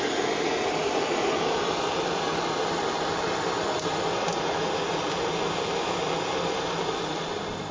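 Wood fire catching in the feed opening of a steel stove, making a steady rushing noise with a couple of faint crackles midway. The noise eases off slightly near the end.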